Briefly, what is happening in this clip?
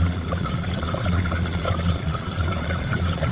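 Running water flowing steadily, with no breaks, and a thin, steady high-pitched whine above it.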